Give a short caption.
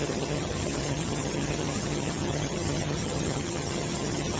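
River water rushing steadily over a low concrete weir into white water below, a constant even wash of noise.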